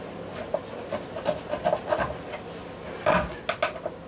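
Hand screwdriver tightening a screw into the top cover of a vacuum cleaner motor: a run of short scraping clicks as the screw is turned, a sharp knock a little past three seconds in, then a few more clicks.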